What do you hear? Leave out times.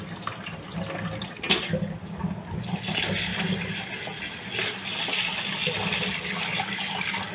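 Rice being washed in a metal bowl at a sink. Cloudy starchy water splashes as it is poured off.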